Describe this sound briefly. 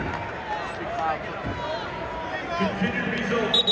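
Arena crowd noise at a wrestling tournament: many voices of spectators and coaches talking and shouting at once.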